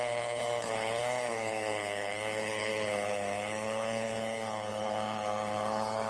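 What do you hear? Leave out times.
Chainsaw ripping lengthwise through coconut palm logs, its engine note wavering up and down as the chain bites under load.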